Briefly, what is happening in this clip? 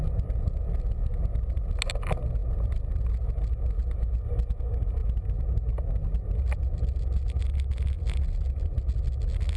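Wind rushing over the microphone of a camera mounted on a moving bicycle: a loud, steady low rumble.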